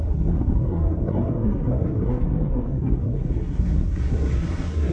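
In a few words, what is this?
wind noise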